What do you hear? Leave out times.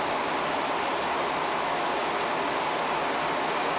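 Orenda 14 axial-flow turbojet running on a test stand.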